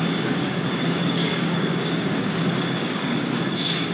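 Belt-driven line-shaft machinery with a large wooden pulley running: a steady mechanical rumble and hum with a thin high whine. A brief hiss comes twice, about two and a half seconds apart.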